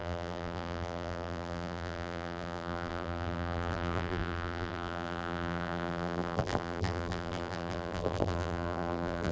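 FPV racing quadcopter's motors and propellers running steadily, a dense whirring hiss, with a cluster of sharp knocks about six and a half to eight and a half seconds in.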